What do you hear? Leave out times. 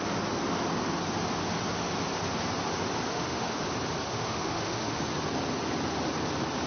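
Multi-head computerized embroidery machines running together, a steady, even mechanical noise with no separate strokes standing out.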